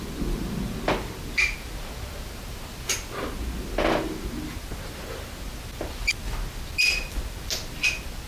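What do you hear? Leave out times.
A hand caulking gun laying beads of glue.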